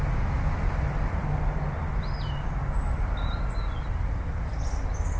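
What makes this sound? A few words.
bird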